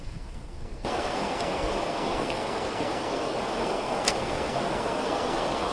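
Steady rush of a river running over shallow rapids, starting abruptly about a second in after low rumbling. A single sharp click about two-thirds of the way through.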